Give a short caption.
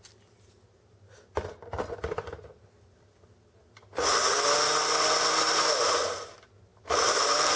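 Countertop blender grinding whole-grain rolled oats into flour.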